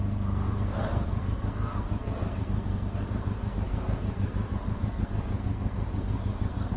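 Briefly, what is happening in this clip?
Benelli TRK 502X's parallel-twin engine idling steadily at a standstill, with two brief louder sounds.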